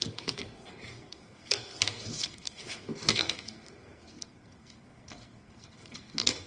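Irwin Quick-Grip bar clamp being squeezed shut on a 3D-printed plastic die over a steel window channel: a few irregular clusters of short plastic-and-metal clicks as the trigger is worked and the jaws tighten.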